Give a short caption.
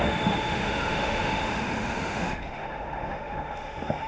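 A scuba diver breathing through a regulator underwater.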